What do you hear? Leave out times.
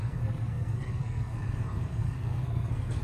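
A car engine idling with a steady low rumble, with people talking in the background.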